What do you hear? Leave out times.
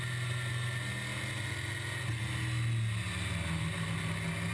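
Chevrolet small-block V8 of a 1965 BTM Cheetah race car at racing speed, heard from the open cockpit: the engine note climbs under full throttle and drops back several times as it shifts gears and lifts for corners, with steady wind rush over the top.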